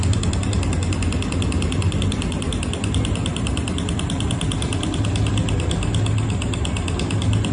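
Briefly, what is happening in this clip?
Small DC micro motor of a homemade model plane running and spinning its propeller.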